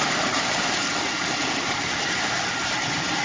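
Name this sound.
bandsaw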